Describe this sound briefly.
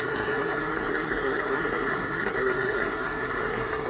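Small aircraft engine running steadily in flight.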